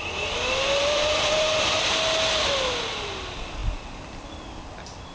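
Ducati 1198's electric radiator cooling fan, switched on with the engine off by a diagnostic scanner's active test: it spins up with a rising whine and air rush, runs briefly, then winds down. A low thump comes about three and a half seconds in.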